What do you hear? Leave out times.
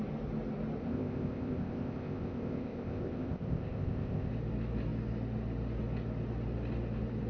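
Window air conditioner running: a steady rush of air over a low mechanical hum.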